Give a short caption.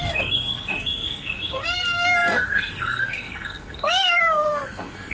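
Kittens meowing.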